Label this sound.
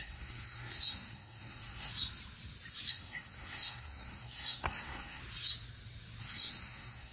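bird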